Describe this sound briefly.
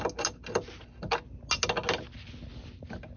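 Steel wrenches on the nuts of a threaded height-adjustment bolt at the foot of a door frame: irregular metal clicks and clinks as the wrenches are fitted, turned and re-seated on the hex nuts, with runs of quick clicking.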